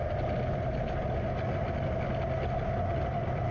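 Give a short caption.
Electric motors and propellers of a small FPV racing quadcopter carrying the camera: a steady whine that rises slowly in pitch, over wind rumble on the microphone.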